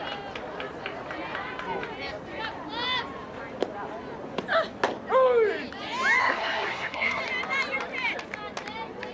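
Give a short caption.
Background voices of several people calling and chattering, none of it clear speech.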